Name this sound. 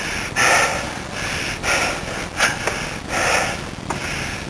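breathing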